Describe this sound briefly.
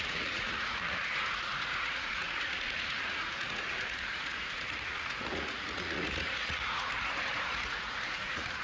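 HO-scale model train running on KATO Unitrack sectional track, heard from a camera riding on the train: a steady rattling hiss of wheels and motor.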